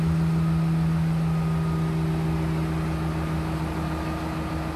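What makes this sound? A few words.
diesel engine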